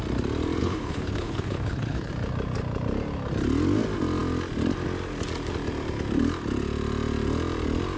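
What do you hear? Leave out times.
Dirt bike engine being ridden, its pitch rising and falling again and again as the throttle is opened and closed.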